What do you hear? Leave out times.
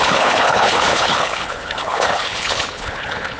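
A dog splashing as it bounds and paddles through shallow lake water, in uneven surges of splashing.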